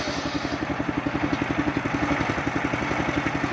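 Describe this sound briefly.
Engine-driven circular saw running steadily while waru planks are ripped lengthwise through its large blade. The engine's steady running sound carries the whole time, and the noise of the blade in the wood swells and eases for stretches as the boards are fed through.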